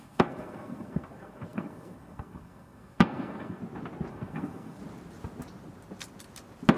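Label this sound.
fireworks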